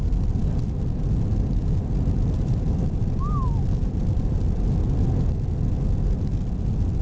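Inside the cabin of an Airbus A320 rolling along the runway after landing: a steady low rumble from the wheels and engines, with a faint steady hum. A brief faint chirp, rising then falling, comes about three seconds in.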